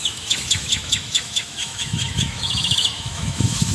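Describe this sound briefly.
Small birds chirping.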